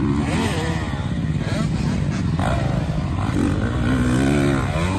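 Dirt bike engine revving up and down repeatedly as the bike is ridden over the track's jumps, getting louder as it passes close by about four seconds in.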